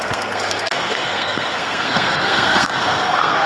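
Steady stadium crowd noise, with a single sharp crack of a cricket bat hitting the ball about two and a half seconds in, a well-struck lofted shot. The crowd grows louder through the second half as the ball goes up.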